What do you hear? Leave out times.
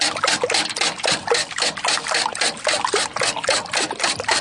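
Dozens of raw eggs being beaten by hand in a large stainless steel bowl.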